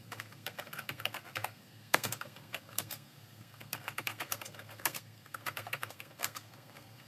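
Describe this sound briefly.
Typing on a computer keyboard: irregular runs of quick keystroke clicks broken by short pauses.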